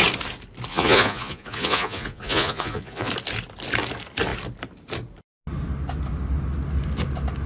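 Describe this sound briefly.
Clear slime pressed against a wire cooling rack, crackling and popping in two long runs of quick bursts.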